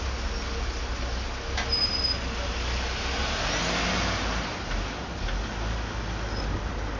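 Road vehicles driving slowly past close by: a steady low engine rumble with tyre noise. A broad hissing swell comes about halfway through as one passes.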